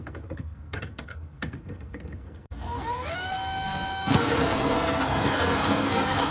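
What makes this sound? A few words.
drill driver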